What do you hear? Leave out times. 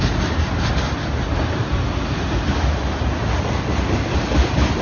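Freight train passing at close range.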